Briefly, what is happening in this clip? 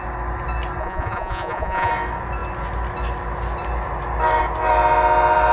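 Model diesel locomotive's Tsunami 2 sound decoder sounding an air horn through its small onboard speaker.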